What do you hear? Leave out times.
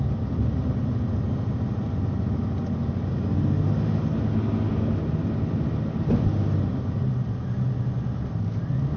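On-board sound of a 2002 MCI D4000 coach's Detroit Diesel Series 60 engine pulling the bus along.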